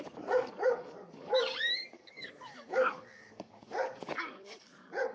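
Dogs barking and yelping in short calls about once a second, with a high, rising whine about one and a half seconds in.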